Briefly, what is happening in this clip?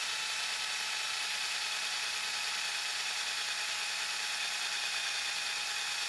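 Cordless drill/driver working on a fence post: a few short trigger bursts.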